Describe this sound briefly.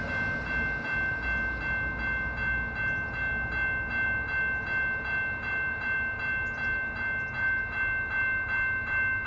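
Railway level-crossing warning bell ringing steadily in an even, repeating rhythm, signalling an approaching train, over a low rumble.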